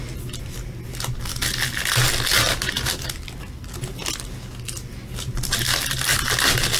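Foil trading-card pack wrappers being torn open and crinkled, in two bursts of rustling: one about two seconds in, the other in the last two seconds.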